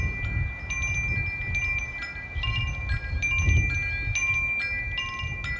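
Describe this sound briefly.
Wind chimes ringing on a few fixed high notes that come and go, over wind gusting on the microphone.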